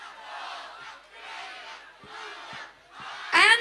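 A crowd counting down aloud together, one count roughly every second, the many voices blurred into a haze. Near the end a single man's voice comes in, loud and clear.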